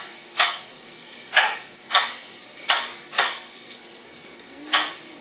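Sharp hand claps in pairs, each pair about half a second apart with roughly a second between pairs, over a faint steady hum.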